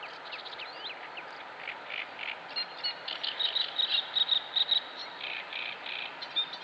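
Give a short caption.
A brood of mallard ducklings peeping, a dense, unbroken run of short high calls from many chicks at once.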